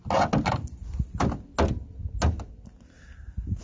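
Plastic BMW E46 kidney grilles being pressed by hand into the grille openings, snapping home with several sharp clicks and thunks. The clicks come in the first two and a half seconds.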